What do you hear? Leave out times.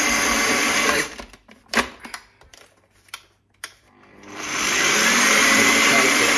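Kenwood stand mixer's blender attachment running at speed, chopping mushrooms and garlic.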